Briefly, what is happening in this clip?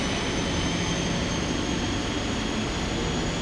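Class 43 HST power car 43089's diesel engine working hard as the train pulls away, its low rumble fading slowly as it draws off. Over it runs a high whine that rises steadily in pitch.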